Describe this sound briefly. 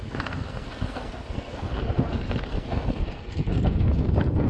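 Wind buffeting the microphone over the rumble of a mountain bike descending a loose, dusty dirt trail at speed, with frequent short knocks and rattles from the tyres and bike on the rough ground.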